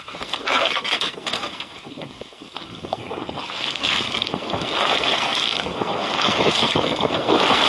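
Water splashing and lapping irregularly around a small fishing boat, quieter early on and growing louder through the second half.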